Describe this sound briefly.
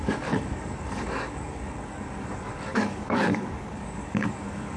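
A chef's knife slicing through cucumber tree fruit and knocking on a cutting board, in irregular single strokes.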